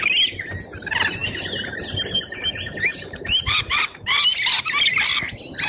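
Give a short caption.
Flock of corellas and rainbow lorikeets calling at a feeder: a dense, irregular chatter of chirps and squawks, with some wing flapping.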